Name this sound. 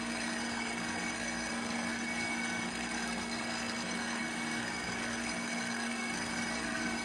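electrical hum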